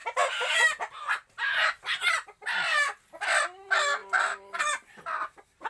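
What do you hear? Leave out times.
A chicken squawking loudly in a rapid run of harsh calls as it is caught and held.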